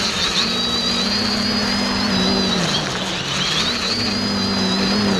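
X550AIOP quadcopter's four motors and propellers whining steadily, heard through the onboard camera's microphone. The pitch sags briefly about three seconds in and again near the end as the throttle eases, then climbs back.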